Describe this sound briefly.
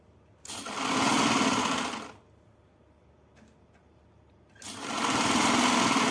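Gulab sewing machine stitching pintucks.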